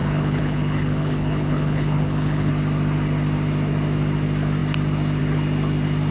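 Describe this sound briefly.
Steady low machine hum made of several constant tones, with a few sharp single clicks.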